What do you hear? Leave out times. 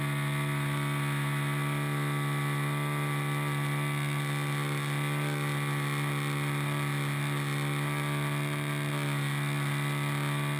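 RC Piper Cub model's motor and propeller running steadily in flight, heard from inside the model's cabin along with rushing air.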